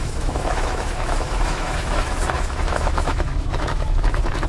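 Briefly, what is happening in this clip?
Granular industrial salt poured from a sack into an earthing pit, a steady hiss of grains with many fine ticks as it lands on the charcoal bed.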